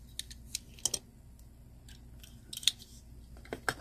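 Light, irregular clicks and taps of die-cast toy cars being handled, as a Hot Wheels Ford Bronco is lifted off a display stand, coming in two loose clusters. A low steady hum sits underneath.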